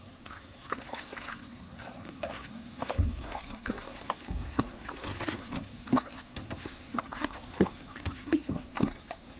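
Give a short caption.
Irregular light clicks and knocks of fishing gear being handled in a small boat.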